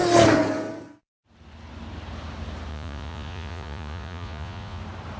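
A loud whoosh lasting about a second, then steady vehicle noise, a low hum under a hiss, for the rest.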